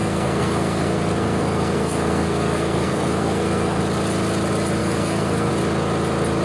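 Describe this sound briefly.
Multi-purpose chopper-shredder machine running steadily, with an even engine-like drone that holds level throughout.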